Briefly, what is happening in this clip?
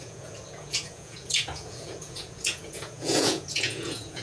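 Eating by hand.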